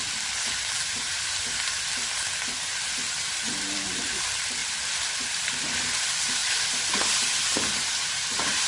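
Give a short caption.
Shredded cabbage, carrots and meat sizzling in a hot metal wok while being stir-fried, with a metal spatula scraping the pan and knocking against it in several sharp clicks.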